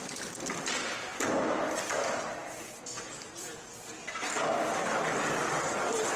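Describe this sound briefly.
Busy skate-park din: indistinct background voices and skateboards rolling and clacking, with many sharp knocks.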